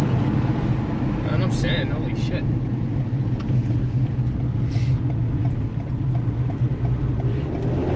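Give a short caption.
Steady low road and engine noise inside the cabin of a car cruising on a highway.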